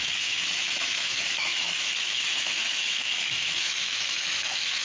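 Whole quail frying in hot oil in a pan: a steady sizzle with a few faint pops.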